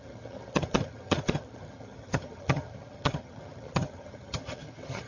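Keys on an HP Chromebook 14's laptop keyboard being typed: about ten faint, separate key presses, spaced unevenly, as a sign-in passcode is entered.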